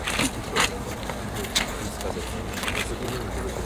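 Scissors snipping through a fabric ribbon: a few short, sharp clicks spread over several seconds, over a low outdoor background with faint murmur.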